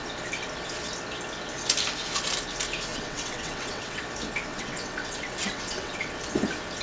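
Construction paper being folded and pressed down by hand: faint rustles and soft paper crinkles over a steady background hiss, with a few small crisp crackles about two seconds in.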